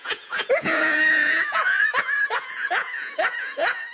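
Hearty laughter in quick repeated ha-ha pulses, stretching into one longer held laugh about a second in, then back to short pulses.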